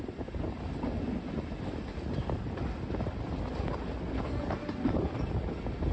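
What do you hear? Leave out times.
Class 37 diesel locomotive hauling its train over pointwork: a low, steady rumble from its English Electric V12 diesel engine, with wheels clacking repeatedly over rail joints and points.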